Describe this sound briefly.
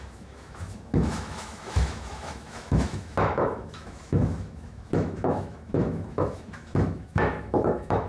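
Wooden rolling pin rolling out a sheet of laminated croissant dough on a stainless-steel worktop.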